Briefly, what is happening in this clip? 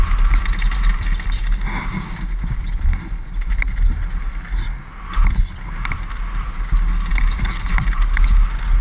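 Downhill mountain bike, a Morewood Makulu, descending fast on a dirt forest trail: a steady rush of wind on the microphone over tyre noise, with frequent sharp knocks and rattles as the bike hits bumps.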